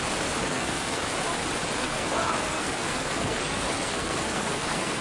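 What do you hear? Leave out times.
Heavy rain falling in a steady hiss.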